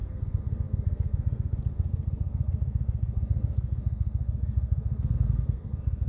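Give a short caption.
2014 Indian Chief Vintage's air-cooled Thunder Stroke 111 V-twin running at low speed, its firing pulses steady and even.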